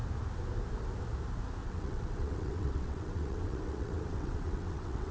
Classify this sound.
Soundscapes > Nature